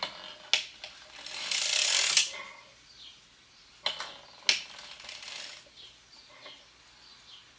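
Hand-cranked circular sock machine knitting: the needles clatter through the cams in two short runs with sharp metallic clicks. The machine then falls quiet apart from faint high chirps.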